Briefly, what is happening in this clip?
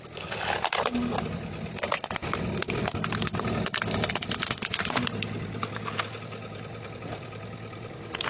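A car tyre rolling slowly over plastic toy vehicles on asphalt, the hard plastic cracking and snapping in clusters of sharp cracks, with the car's engine running underneath.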